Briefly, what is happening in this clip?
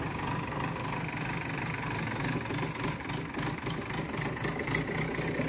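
Diesel engine of a JCB backhoe loader running under load while the front loader bucket works.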